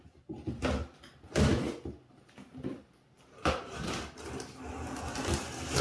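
Cardboard shipping box being opened by hand: packing tape torn and cardboard flaps scraped and rustled, with a few sharp rips and knocks, the loudest about one and a half seconds in.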